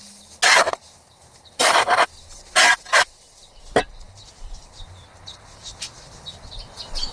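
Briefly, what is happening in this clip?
Maruyama gas stick edger's small two-stroke engine running steadily at a high pitch as the blade cuts along the curb.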